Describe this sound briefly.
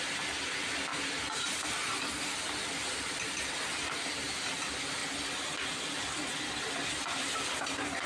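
Fried jackfruit pieces sizzling in oil in a steel kadhai while a metal spatula scrapes and knocks against the pan, scooping them out.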